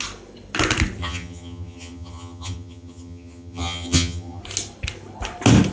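Hard plastic blender housing handled and twisted open by hand: scattered sharp clicks and knocks of plastic, with a short scrape about three and a half seconds in.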